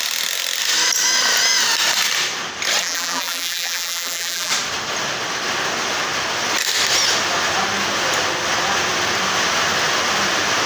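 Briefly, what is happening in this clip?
JLD cordless impact wrench with a step drill bit drilling into aluminium bar.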